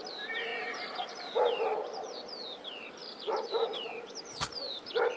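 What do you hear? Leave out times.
Village ambience.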